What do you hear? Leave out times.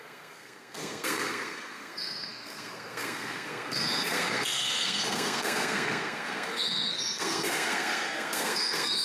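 Squash rally in a walled court.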